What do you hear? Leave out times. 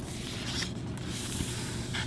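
Paper pages of a picture book being handled and turned: a few soft rustles and light taps.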